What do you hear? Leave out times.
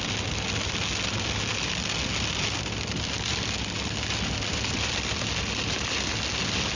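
Heavy rain drumming on a moving vehicle's windshield and roof, heard from inside the cab over the steady drone of engine and tyres.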